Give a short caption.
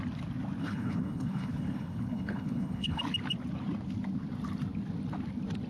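A boat's engine running steadily with water and wind noise.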